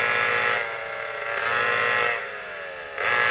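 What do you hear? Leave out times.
The twin McCulloch 5.3 cubic-inch converted chainsaw two-stroke engines of a vintage 1962 Bug kart revving hard under throttle in repeated short bursts. The pitch falls each time the throttle is lifted.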